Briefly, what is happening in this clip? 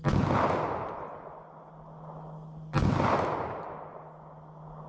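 Nine shots from a Smith & Wesson M&P Shield EZ pistol firing .380 ACP Speer Gold Dot rounds.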